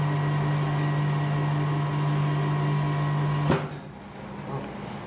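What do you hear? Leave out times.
Chamber vacuum-packing machine's pump running with a steady low hum while it draws the air out of the chamber.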